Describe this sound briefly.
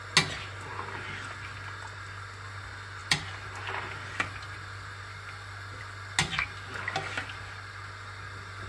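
A spoon and a slotted spatula stirring a stainless steel pot of curry with potatoes, knocking and scraping against the pot's sides in irregular clinks.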